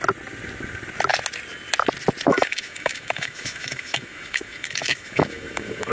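Irregular small clicks, taps and light rattles of hand tools and wires being picked up and handled, including a wire stripper; the sharpest click comes about four and a half seconds in.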